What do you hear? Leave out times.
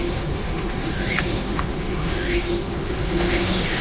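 Insects chirping in chorus.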